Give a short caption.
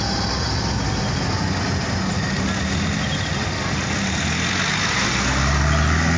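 Tour jeep's engine running as the jeep drives along, heard from inside its open cab with wind and road noise.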